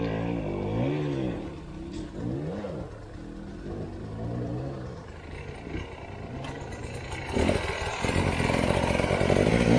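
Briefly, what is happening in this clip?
Enduro motorcycle engine revving up and down in short, repeated bursts of throttle.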